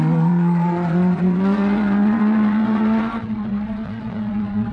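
A car engine pulling away under light throttle. Its note climbs slowly in pitch for the first second or so, then holds steady.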